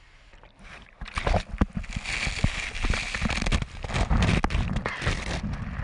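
Rushing water and air on a body-worn camera plunging down a steep enclosed body drop slide, loud and dense from about one and a half seconds in, with water splashing over the camera and many short knocks through it.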